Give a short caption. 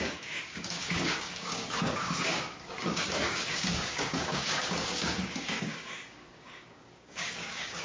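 An Irish setter and a French bulldog play-fighting on a hardwood floor.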